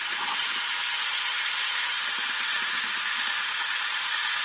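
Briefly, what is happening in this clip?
Shopsmith bandsaw running and cutting a board lengthwise in a thin resaw along the fence.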